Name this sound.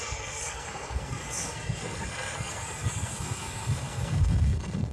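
jet airliner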